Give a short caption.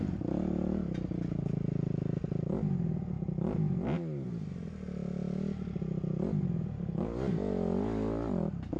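Dirt bike engine being ridden on single-track trail, its pitch rising and falling over and over as the throttle is rolled on and off.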